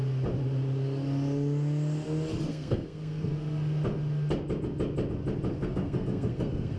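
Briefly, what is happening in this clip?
Mitsubishi Evo 9's turbocharged four-cylinder engine running under load on a chassis dyno, held at steady speeds that step a few times.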